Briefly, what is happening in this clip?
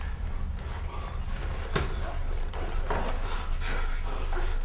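A person breathing heavily in short, ragged breaths, over a low steady hum.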